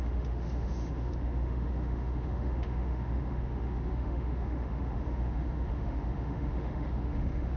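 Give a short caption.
Steady low rumble of road, tyre and engine noise inside a Jeep Wrangler's cabin at highway speed, with a few faint light ticks.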